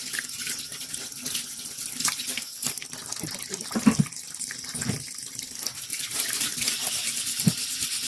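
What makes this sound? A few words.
water tap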